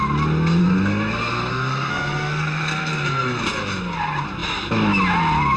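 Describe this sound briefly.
Car chase engine sounds.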